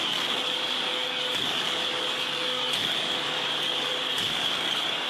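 A 6-ton electro-hydraulic open die forging hammer striking a red-hot workpiece, with blows repeating about every one and a half seconds over a loud steady hiss. A steady hum sounds between the blows and breaks off at each one.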